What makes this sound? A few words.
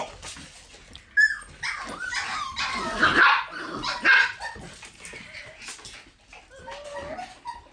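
puppy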